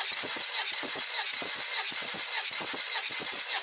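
Volvo D5244T4 2.4-litre five-cylinder turbodiesel cranked over on its starter during a compression test of the third cylinder: a loud steady whir with even compression pulses about five or six a second, stopping suddenly just before the end. The cylinder reads 26 kg/cm², below the first cylinder's 34.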